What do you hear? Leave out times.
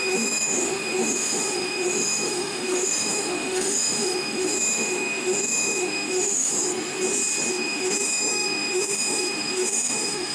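Automatic candle printing machine running: a steady mechanical hum of its chain conveyor and drive, with a constant high-pitched whine and a hiss that pulses in a regular rhythm.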